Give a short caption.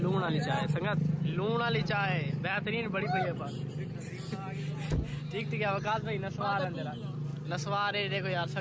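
Young men talking and laughing over a steady low hum.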